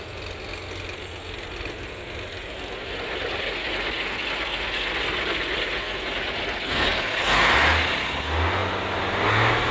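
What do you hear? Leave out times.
Steady rushing wind and handling noise with some mechanical rattling.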